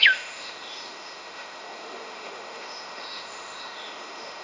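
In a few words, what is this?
bird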